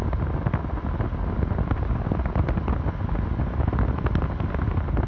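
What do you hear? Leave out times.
Wind buffeting the microphone on a moving motorcycle, a steady low rumble over the running engine and road noise.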